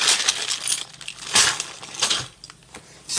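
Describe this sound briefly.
Plastic bags of Lego pieces being handled and rummaged through in a cardboard box: crinkling rustles with a few short, sharp clatters.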